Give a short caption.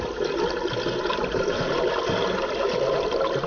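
Scuba diver's exhaled bubbles gurgling and rushing underwater, with scattered small clicks.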